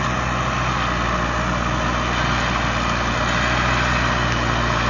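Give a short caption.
JCB 3DX backhoe loader's diesel engine running steadily under load while the front bucket pushes soil.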